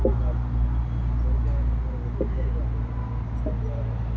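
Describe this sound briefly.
A ball striking a set of plastic cricket stumps and knocking them over.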